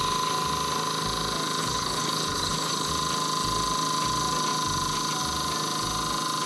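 Hydraulic press's pump and motor running steadily with a constant whine and an even low pulsing, driving the ram down onto a plastic toy figure.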